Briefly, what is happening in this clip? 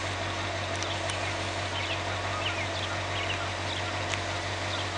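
Car engine idling steadily, a low even hum with no change in pitch, with many short high chirps from birds scattered over it.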